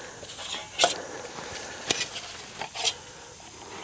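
Thin metal panels of a flat-pack puzzle camp stove being handled and slotted together, giving a few sharp metallic clicks and clinks spread over the few seconds.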